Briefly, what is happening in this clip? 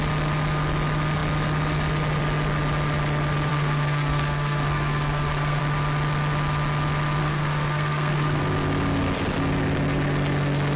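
Engine of a vehicle driving along a road, running steadily with road and wind noise.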